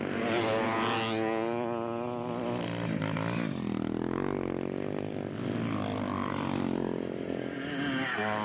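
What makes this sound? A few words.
motorcycle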